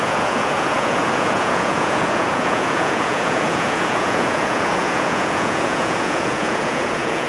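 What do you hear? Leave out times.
River water rushing over rocks in rapids, a steady, even rush with no break.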